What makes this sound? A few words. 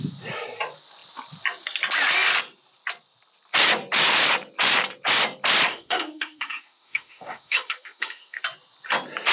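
power tool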